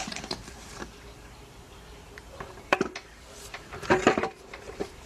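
Torque converter being pushed onto an automatic transmission's input shaft and turned by hand to seat it in the pump: scattered metal clunks and scrapes, with a sharper knock about two and a half seconds in and a cluster of knocks about three and a half seconds in.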